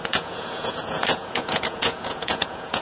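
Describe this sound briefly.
Hard 3D-printed plastic parts clicking and tapping against each other as they are handled and fitted together.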